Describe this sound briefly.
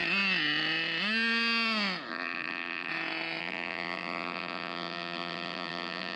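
Small nitro RC car engine idling steadily, revved in four short throttle blips that rise and fall in pitch.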